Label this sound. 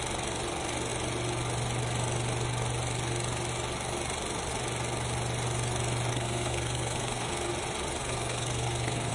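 film noise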